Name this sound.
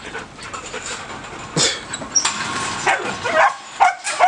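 puppy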